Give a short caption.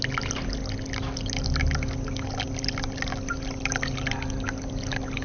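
Water running into a small container pond, splashing and trickling steadily, with a faint steady hum underneath.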